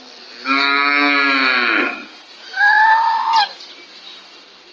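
White domestic geese calling: one long, drawn-out honk of over a second that drops in pitch at its end, then a shorter, higher honk.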